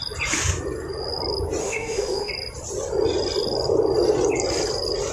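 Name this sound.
insect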